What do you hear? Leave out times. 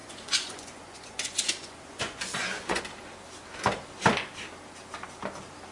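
Irregular taps, knocks and clatter of hands at work on a kitchen counter: a knife and wooden cutting board, and a plastic tray and steel bowls handled and set down while raw chicken is sorted.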